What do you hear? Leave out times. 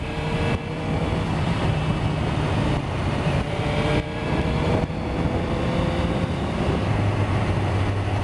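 Suzuki GSX-R ('Gixxer') motorcycle's inline-four engine under way.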